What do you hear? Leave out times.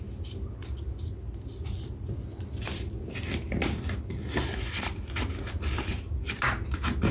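Sheet of paper rustling and crinkling under fingers as it is folded and creased, in short irregular crackles.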